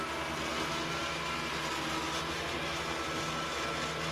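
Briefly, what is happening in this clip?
Bobcat skid steer's diesel engine running steadily under load while its hydraulic motor turns a finish mower through a PTO shaft, cutting grass.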